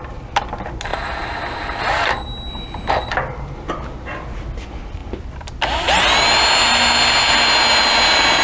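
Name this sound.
power drill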